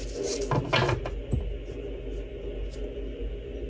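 Tarot cards and deck being handled on a table: a sharp tap about a second in and a few faint ticks, over a steady low hum.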